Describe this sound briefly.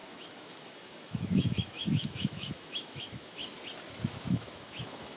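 Small songbirds chirping, short high notes in quick runs.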